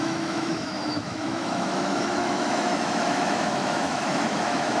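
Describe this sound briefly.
Lodal automated side-loader garbage truck idling with its hydraulics running.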